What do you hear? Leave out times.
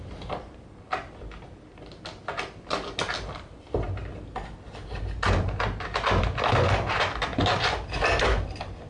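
Irregular knocking and clattering as a kitten paws and noses at the wooden slatted floor of its cage, hunting for dropped food.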